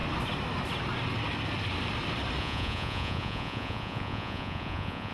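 Twin Mercury 225 OptiMax outboards running at speed on a 30-foot center console boat, heard as a steady low rumble mixed with rushing water from the hull and wind noise.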